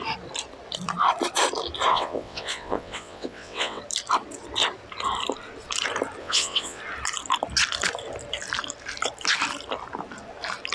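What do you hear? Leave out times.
A person biting and chewing crunchy fast food, with a steady run of crunches, wet mouth clicks and smacks.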